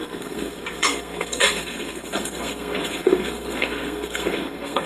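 Metal forks clinking and scraping against ceramic dinner plates during a meal, with a few sharp clinks, the loudest about one and a half seconds in.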